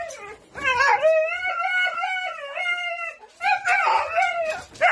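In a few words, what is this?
dog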